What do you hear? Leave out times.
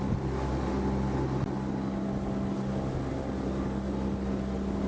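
Twin Evinrude 300 two-stroke V6 outboard motors running steadily at speed, a steady drone.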